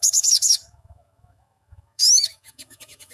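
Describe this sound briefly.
Caged sogon (sogok ontong) singing: bursts of very high-pitched, fast chirping trills broken by short pauses.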